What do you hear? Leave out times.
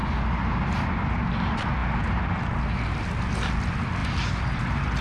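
Wind buffeting an action-camera microphone: a steady low rumble.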